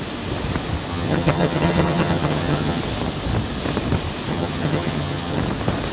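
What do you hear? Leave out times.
An AH-1W Super Cobra helicopter idling on the ground with its rotors turning: a steady turbine whine and rush from its twin turboshaft engines.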